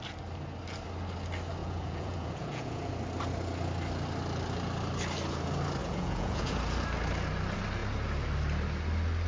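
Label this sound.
vehicle engine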